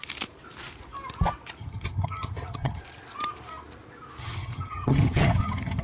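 Lettuce being handled in a metal basin: sharp knocks about one and a half and three seconds in, and a loud heavy thump about five seconds in, followed by a low hum.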